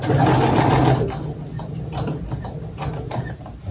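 Brother SE1900 sewing machine running a top stitch for about a second, then going quiet with a few faint clicks.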